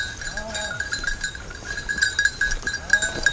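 A small bell on a working springer spaniel's collar jingling in irregular pulses as the dog quarters through cover. Two short wavering animal calls sound faintly, about half a second in and near the end.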